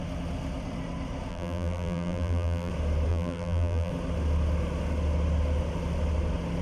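Low, steady engine drone of the ro-ro ferry KMP Sebuku passing close by, swelling slightly in level over a faint hiss. It cuts off abruptly just before the end.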